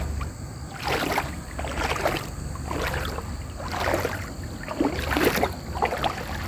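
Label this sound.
footsteps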